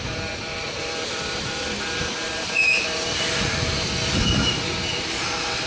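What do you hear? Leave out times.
Kintetsu 9000 series electric train pulling into a station and braking to a stop.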